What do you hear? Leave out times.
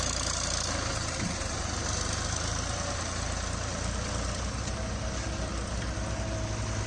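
Diesel engines of a JCB backhoe loader and an HMT 3522 tractor running.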